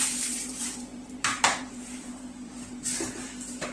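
A few brief scrapes and crinkles, about three, from a teaspoon and hand working on aluminium foil as minced ginger is added to a whole fish. A faint steady low hum runs underneath.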